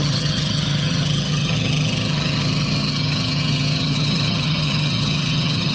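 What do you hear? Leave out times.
Small engine of a homemade walk-behind tractor running steadily under load as it pulls a plough through soil.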